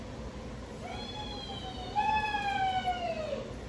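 A dog whining: one long, high whine starting about a second in and slowly falling in pitch over about two and a half seconds.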